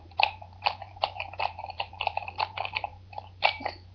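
A spoon stirring green powder into a small glass of water, with many quick faint clinks against the glass and a short ring after each.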